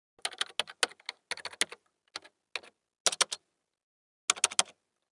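Typing on a computer keyboard: quick runs of sharp keystroke clicks in about five bursts, with short pauses between them.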